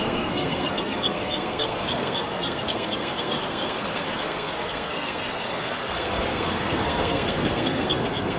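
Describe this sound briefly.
Steady rush of flowing water, with a rapid, high-pitched chirping trill over it for much of the time.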